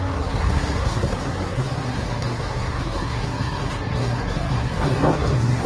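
A 1992 Mitsubishi Elepet Advance V passenger elevator running, heard as a steady low hum inside the car. Near the end its doors slide open with a few faint knocks.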